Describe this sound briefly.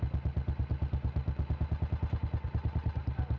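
A vintage single-cylinder motorcycle engine running steadily under way with a fast, even pulse.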